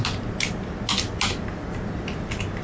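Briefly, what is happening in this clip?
Typing on a computer keyboard.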